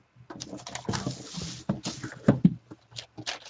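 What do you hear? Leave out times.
Tabletop handling noise as a cardboard card box and a spiral notebook are moved.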